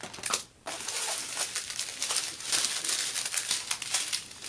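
Small clear plastic bags of diamond-painting drills crinkling and rustling as they are handled, with many sharp crackles. There is a brief gap a little under a second in.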